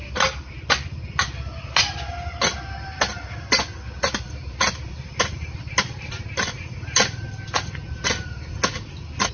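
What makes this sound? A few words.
hoe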